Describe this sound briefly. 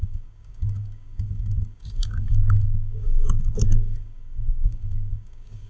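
Typing on a computer keyboard.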